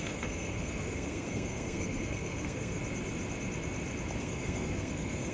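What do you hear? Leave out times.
Steady hiss of room noise.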